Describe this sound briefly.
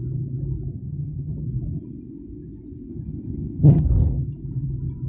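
Car engine and road noise heard from inside the cabin while driving slowly in traffic: a steady low drone.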